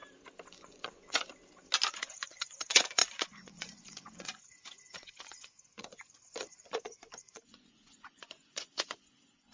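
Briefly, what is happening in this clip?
Bamboo poles being worked and handled.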